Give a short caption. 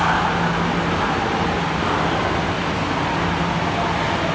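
Tokyo Metro 02 series subway train approaching the platform through the tunnel.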